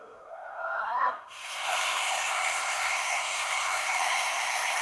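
Harbor Freight Mighty Mite 4-inch mini table saw, its small universal brushed motor spinning the blade. A short rising whine comes first, then from about a second and a half in the saw runs steadily with a high whine while a thin strip of wood is cut.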